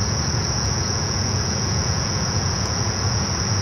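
Crickets trilling in a steady, unbroken high-pitched chorus, with a faint low rumble underneath.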